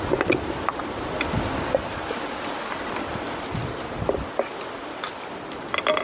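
Light knocks and taps of small objects handled by hand: limes, a garlic bulb and coconut-shell containers set down into an earthenware bowl and a woven basket, in clusters near the start, about two seconds in, around four and a half seconds and near the end. A steady background hiss runs underneath.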